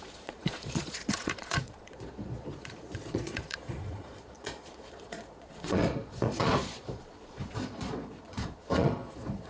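Handling noises as a metal chimney pipe and a sheet-metal wall plate are worked into place against a wooden wall with gloved hands: scattered clicks, light knocks and scrapes. There is a sharp click about one and a half seconds in and louder scraping around five and a half to six and a half seconds in and again near the end.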